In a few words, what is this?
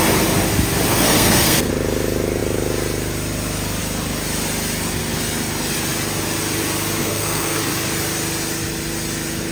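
pressure washer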